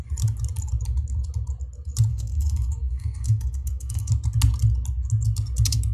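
Typing on a computer keyboard: a rapid, uneven run of keystrokes that stops shortly before the end.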